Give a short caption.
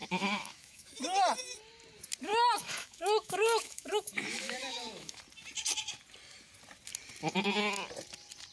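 Goats bleating.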